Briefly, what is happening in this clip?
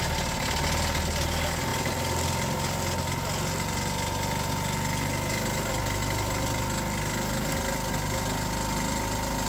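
Boat motor running at low speed.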